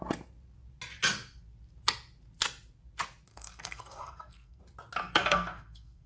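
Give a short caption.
Hands squeezing and squishing clear slime: irregular crackly squelches and small air-bubble pops, coming in bursts.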